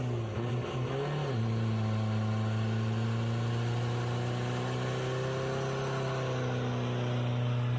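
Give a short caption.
Isuzu TFR diesel pickup doing a burnout. After a few short revs.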